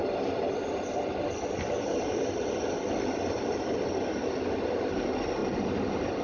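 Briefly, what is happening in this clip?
Electric commuter train running on the track, heard from inside the rear cab: a steady rumble of wheels on rail.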